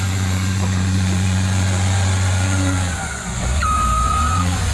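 Caterpillar wheel loader's diesel engine running steadily under load while carrying a large log, dipping briefly about three seconds in and then picking up again. Near the end its reversing alarm sounds one steady beep.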